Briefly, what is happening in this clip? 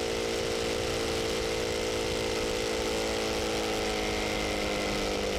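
Sportbike engine running at a steady, near-constant pitch under a steady hiss.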